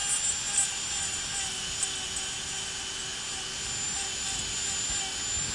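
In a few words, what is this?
rotary tool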